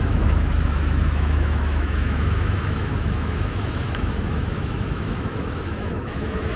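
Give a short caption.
Street traffic.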